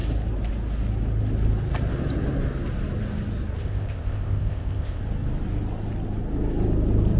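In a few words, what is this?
vehicle engine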